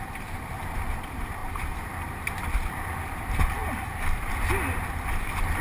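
Wind rumbling on the microphone and tyres rolling over a dirt trail during a fast mountain-bike descent, with a few sharp clicks and knocks from the bike over bumps.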